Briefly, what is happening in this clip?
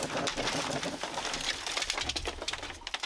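Thin bamboo strips rustling and clicking against one another as they are woven by hand into a flat mat.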